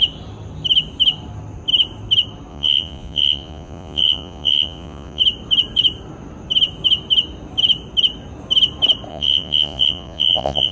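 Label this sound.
insect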